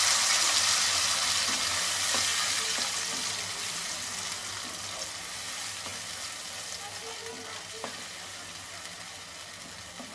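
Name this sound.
frying food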